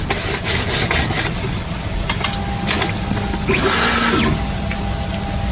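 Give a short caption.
A sheet of paper rustling and scraping as it is slid back and forth between a 3D printer's nozzle and bed: the paper-drag test for the gap during bed leveling.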